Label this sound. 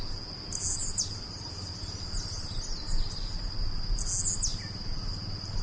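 grassquit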